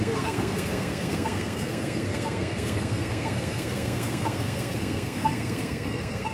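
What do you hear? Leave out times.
City street traffic noise.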